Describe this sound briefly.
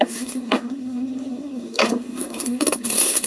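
Irregular clinks and knocks of metal being handled, some ringing briefly, with a few short scraping bursts.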